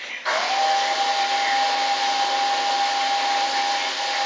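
Electric fan heater switching on about half a second in: its blower spins up quickly to a steady whine over a rush of blown air.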